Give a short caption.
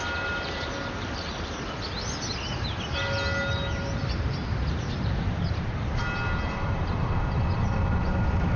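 Outdoor city ambience.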